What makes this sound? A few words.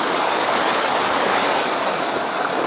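wind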